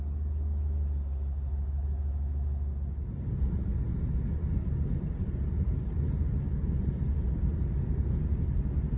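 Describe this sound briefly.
Box Chevrolet Caprice's exhaust at idle, a steady low drone with a few held tones.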